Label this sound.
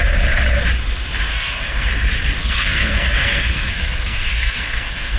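skis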